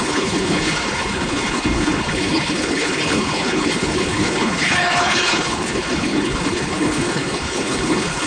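Covered freight wagons rolling past close by: a steady rumble of steel wheels on rail. About halfway through, a train horn sounds one short note.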